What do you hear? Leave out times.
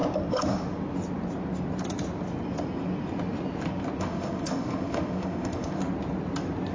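Small metal clicks and ticks as the CO2 laser's articulated arm is seated and screwed onto its port on the machine.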